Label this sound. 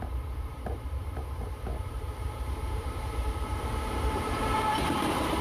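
freight train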